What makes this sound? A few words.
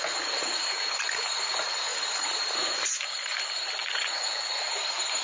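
sizzling meat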